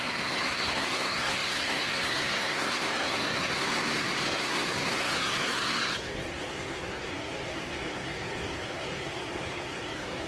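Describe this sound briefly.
Chicken pieces and whole tomatoes sizzling hard in hot oil in a steel pot.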